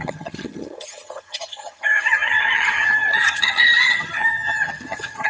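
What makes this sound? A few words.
rooster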